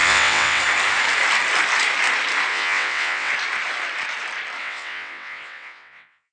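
Audience applauding at the end of a talk, fading out steadily and gone a little over five and a half seconds in.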